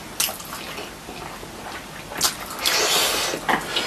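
Chow mein noodles being slurped and chewed, with a few small wet clicks and then a longer, hissy slurp from about two and a half seconds in.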